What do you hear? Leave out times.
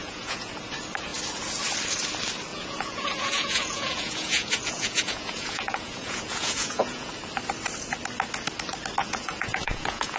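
A wooden stick pestle pounding chilies and garlic in a coconut-shell bowl.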